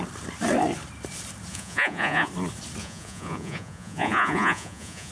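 Labrador puppies barking and growling in play, a handful of short yapping outbursts, the loudest about one and a half and four seconds in.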